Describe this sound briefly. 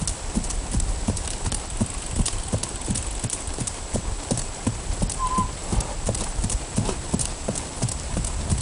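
Paint horse's hooves beating out a steady, even trot on a dirt trail.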